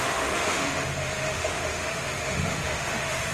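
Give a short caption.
First-generation Ford Mustang coupe's engine running at low revs as the car rolls slowly by, a steady low engine note.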